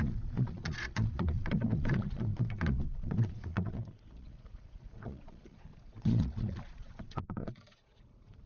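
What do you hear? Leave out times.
Wind rumbling on the microphone and water slapping a Hobie Pro Angler fishing kayak on choppy water, with frequent sharp knocks and clicks.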